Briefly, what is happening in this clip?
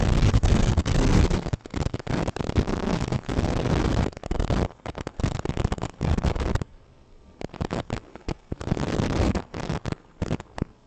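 Hiss and crackling static from an analog FPV video receiver, cutting in and out and surging as the video signal strengthens and breaks up.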